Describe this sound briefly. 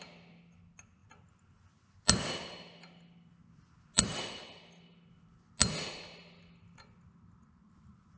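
Hand hammer striking a chisel held on a cold mild-steel bar on the anvil, scoring the line where the piece will be cut off.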